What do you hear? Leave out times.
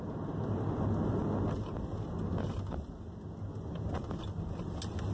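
Steady road and engine noise heard from inside a moving car, rising and falling gently.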